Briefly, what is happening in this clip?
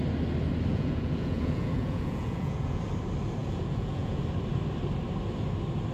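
Steady road noise inside a car cruising at motorway speed: a constant low rumble of tyres, engine and wind heard from the cabin.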